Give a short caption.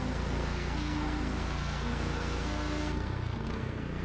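Honda GX200 single-cylinder engine of a gas pressure washer running steadily, with the high-pressure spray hissing against a lawn mower deck.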